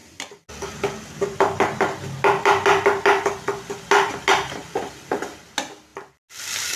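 Spatula scraping and knocking against a non-stick kadai as a thick frying masala is stirred: a quick, uneven run of scrapes and taps. Near the end it gives way to a steady sizzle of frying.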